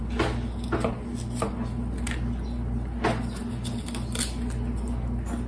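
Plain kitchen knife, not very sharp, scraping and cutting the peel off a bumpy yellow squash in short strokes, about one a second, over a steady low hum.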